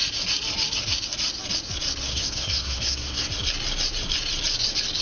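A Nishida kurouchi petty knife's blade scraping back and forth on a wet whetstone in quick, even strokes, giving a steady gritty rasp. This is heavy sharpening to grind a chip out of the edge.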